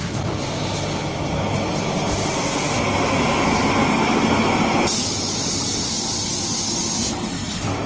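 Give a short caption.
Paper roll bundle packing machine running at speed: a steady mechanical clatter.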